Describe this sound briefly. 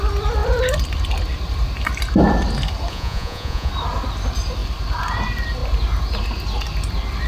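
Birds chirping and calling on and off, short rising and falling notes, over a steady low hum.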